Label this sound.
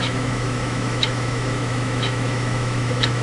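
clock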